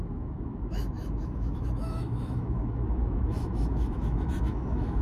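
Steady low car road rumble inside the cabin, with a young woman's breathy sobs and gasps a few times.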